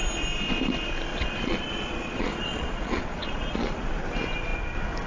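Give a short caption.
Steady street-traffic noise, with scattered light knocks and short high tones over it.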